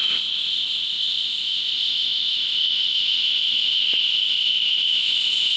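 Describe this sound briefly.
Steady high-pitched drone of insects in the forest canopy, unbroken.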